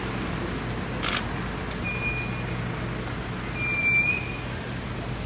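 Steady background hiss with a low hum. A single camera shutter click comes about a second in, and two short, thin, high whistles follow in the middle, the second the louder.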